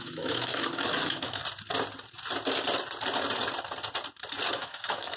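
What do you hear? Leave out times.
Plastic packaging crinkling and rustling as it is handled, in irregular bursts with a few brief pauses.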